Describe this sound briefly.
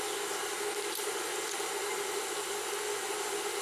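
Steady background hum and hiss, even in level, with a few faint ticks.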